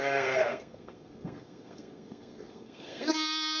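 Sheep bleating, with a steady, high-pitched bleat near the end.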